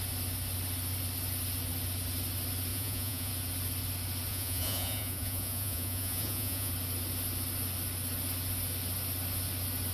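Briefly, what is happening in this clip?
C11 tank steam locomotive standing with steam hissing steadily, over a low steady hum.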